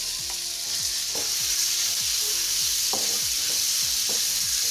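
Raw chicken pieces sizzling steadily in a hot wok with oil, garlic and chilies, just added to the pan. A spatula stirs them, scraping against the wok now and then.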